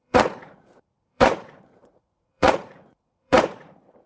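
Four shots from an Arsenal Firearms Strike One 9mm pistol, fired singly about a second apart, each sharp report followed by a short fading echo.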